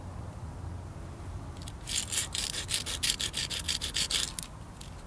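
Stone scraped against stone in a fast run of about twenty short strokes, some eight a second. The strokes start about one and a half seconds in and stop about a second before the end.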